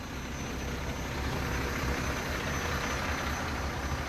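Diesel engine of a Mack truck-mounted swab rig idling steadily, with a hiss that swells about halfway through.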